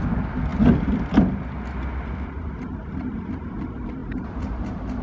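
A kayak on a two-wheeled trolley, towed by an electric scooter, rolling over brick paving, with two loud knocks about a second and a second in as it bumps down onto the road.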